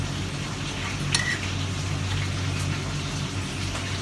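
A knife clinking once against a ceramic plate about a second in, a short ringing tick, with a few faint clicks of chilies and spice being handled, over a steady low hum.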